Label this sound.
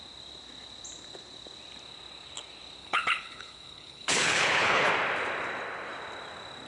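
shotgun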